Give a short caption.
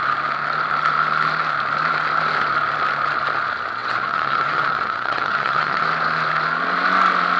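Quad bike (ATV) engine running steadily under way, its pitch dipping and rising a little several times as the throttle eases and opens.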